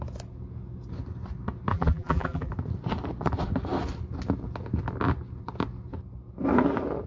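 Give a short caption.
Light brushing along the edge of a leather boot sole over a steady low hum.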